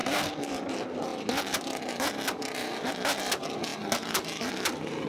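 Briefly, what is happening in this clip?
Sports-car engines revved hard over and over.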